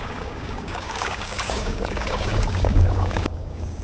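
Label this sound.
wading water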